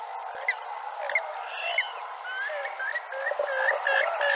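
Wetland animal chorus: scattered bird chirps and whistles, joined from about halfway by a steady run of repeated calls, about three a second.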